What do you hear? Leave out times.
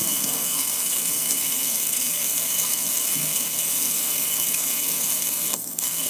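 Water spray hitting a gas grill's metal hood and control panel, a loud steady hiss of spray and splashing.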